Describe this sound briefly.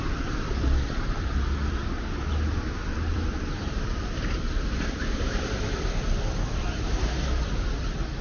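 City street traffic: cars driving past and idling along a boulevard, a steady road noise with a low rumble.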